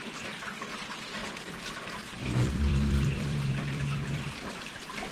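Steady rain hiss, with a low steady hum of a hummingbird's wings beating as it hovers at the feeder from about halfway through, and again near the end.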